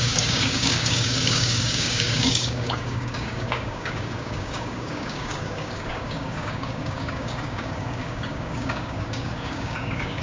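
Kitchen faucet running into a stainless steel sink while a knife is rinsed under it. The tap is shut off abruptly about three seconds in. After that come quieter handling sounds: a few light clicks over a low steady hum.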